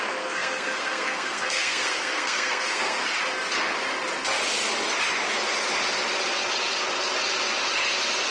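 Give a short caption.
Sawmill circular head saw and log carriage running, the saw cutting a log. A loud, continuous machine din with a steady whine.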